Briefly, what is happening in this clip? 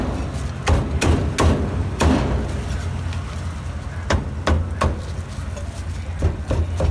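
Cleaver chopping on a wooden chopping block.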